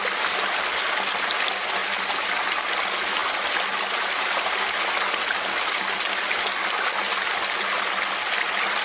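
A steady rush of running water, fading over the last second and then cutting off abruptly.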